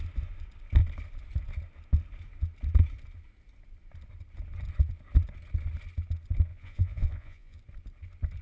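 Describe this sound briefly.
Mountain bike ride down a rough forest trail heard from the rider's camera: a low rumble with many irregular knocks and rattles as the bike hits bumps and roots.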